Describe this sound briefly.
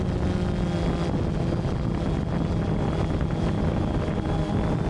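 Multirotor drone's electric motors and propellers buzzing steadily, recorded from the drone itself with wind noise on the microphone. The pitch shifts slightly now and then as the motors change speed.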